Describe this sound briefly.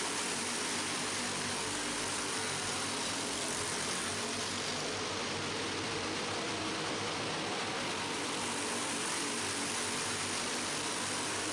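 Small race cars' engines buzzing continuously as a pack laps the track, the drone steady throughout with its pitch shifting as the cars pass and throttle through the turns.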